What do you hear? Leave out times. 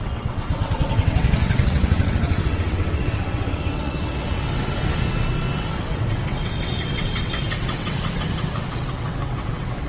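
Road traffic in an Indian city.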